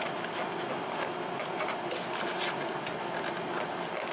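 Clicks, taps and rubbing from a car's plastic door trim panel and its latch-cable clip being handled and fitted, over a steady hiss.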